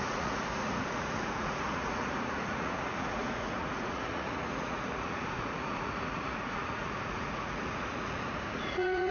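DR1A diesel multiple unit approaching with a steady running noise, then a short, loud horn blast about eight and a half seconds in.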